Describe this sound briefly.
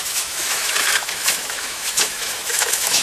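Irregular rustling and crinkling of hay bedding, with scratchy handling noises.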